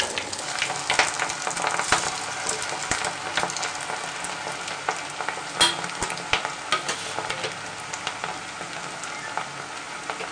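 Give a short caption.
Masala vadai patties of ground chana dal and rice deep-frying in hot oil.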